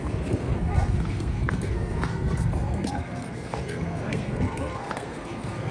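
Footsteps on paving stones, with faint voices of people around and a constant low rumble.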